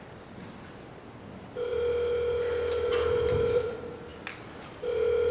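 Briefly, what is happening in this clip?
Telephone ringing tone from a recorded call played over loudspeakers.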